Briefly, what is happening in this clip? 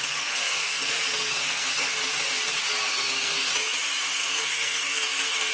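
Electric angle grinder with an abrasive cut-off disc cutting through steel plate: a loud, steady high whine over a grinding hiss.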